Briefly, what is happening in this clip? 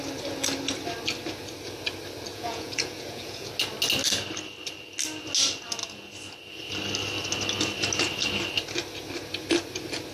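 Boiled peanuts in their shells clicking and rattling against a stainless steel frying pan as a spatula stirs them.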